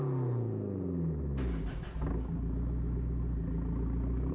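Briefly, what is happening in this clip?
A 2013 Mitsubishi Montero Sport's turbocharged engine, running through an aftermarket turboback exhaust, is revved over and over in park to about 3,000 rpm.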